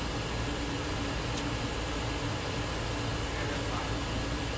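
Steady rushing noise and low rumble inside the flight deck of a Boeing 737-800 on approach to landing: the airflow and engine noise of the airliner in flight, with a faint steady hum.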